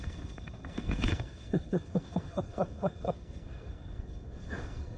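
A man laughing in a quick string of about ten short, pitched "ha"s, about five a second, after a brief noisy burst about a second in.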